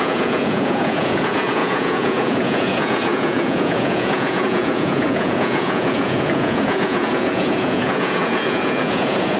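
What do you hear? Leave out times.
CSX double-stack intermodal freight train passing close by: a loud, steady rumble of steel wheels rolling on the rails under the container well cars.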